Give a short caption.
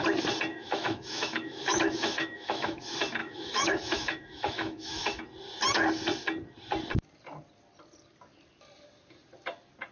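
Single-cylinder 12 hp stationary diesel engine being turned over by hand.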